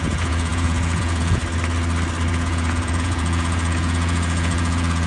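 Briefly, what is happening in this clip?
Small engine of a student-built Shell eco-car running steadily at an even speed as the car drives, a constant low hum.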